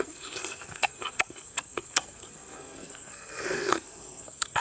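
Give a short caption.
Eating sounds: breathy slurps of hot soup from a wooden ladle, several times, among many sharp clicks and taps of the ladle on a metal wok and prawns being handled. A steady high insect drone runs underneath.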